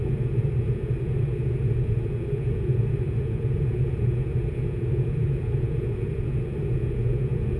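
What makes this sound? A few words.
boat engine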